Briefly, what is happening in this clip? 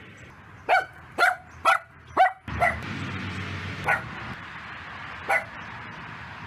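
Small dog barking.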